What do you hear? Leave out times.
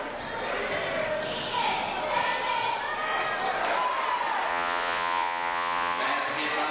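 A basketball being dribbled on a hardwood gym floor during play, amid crowd chatter and shouts in a large gym.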